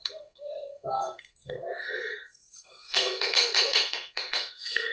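Aero Peppermint aerated chocolate bar cracking as it is snapped apart by hand: a quick run of about eight sharp clicks starting about two and a half seconds in and lasting about a second and a half.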